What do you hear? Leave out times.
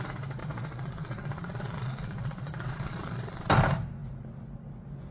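A car engine idling with a steady low hum.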